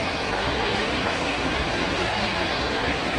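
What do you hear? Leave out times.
Model RC crawler bulldozer, a scale Caterpillar, running forward with a steady mechanical clatter and rumble from its tracks and drive.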